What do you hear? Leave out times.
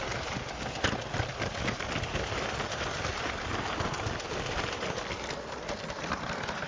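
Lego 12V toy trains running on plastic track with metal conductor rails: a continuous rattle of small wheels clicking over the track.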